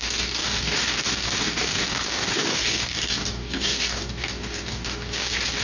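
Small plastic bags of diamond-painting drills crinkling and rustling as a strip of them is handled and unfolded, an irregular crackle that is a little louder around the middle.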